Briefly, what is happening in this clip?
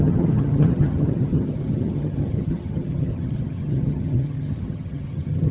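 Thunderstorm: rolling thunder over steady rain.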